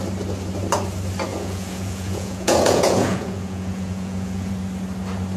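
Metal cooking utensils knocking against a pan, a few sharp knocks with a louder clatter about two and a half seconds in, over a steady low hum.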